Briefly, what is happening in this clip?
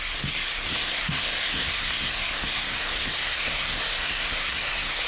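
Diced peppers, red onion and jalapeños sizzling steadily in garlic butter in a hot non-stick pan as they are sweated down, with small scraping ticks from a spatula stirring them now and then.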